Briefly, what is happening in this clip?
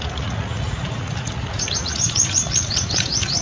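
Battered chicken pieces sizzling and crackling in hot mustard oil in an iron kadhai, with scattered small pops.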